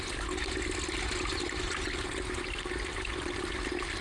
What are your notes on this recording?
kleiner wasserlauf, gluckernd, teils wieder im waldboden verschwindend, an weitem feld und waldrand, morgens, - soundmap nrw, project: social ambiences/ listen to the people - in & outdoor nearfield recordings